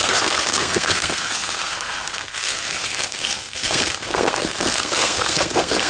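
USPS Priority Mail envelopes rustling and crackling as they are handled and lifted out of a cardboard box, with a continuous run of small crackles.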